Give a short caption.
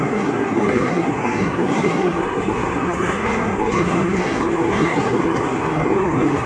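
TCM forklift's engine running steadily as the forklift carries a large log across the yard, a continuous mechanical drone with a faint hum that drifts slightly in pitch.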